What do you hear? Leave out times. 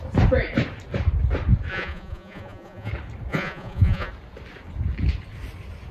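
Running footsteps on a grass lawn.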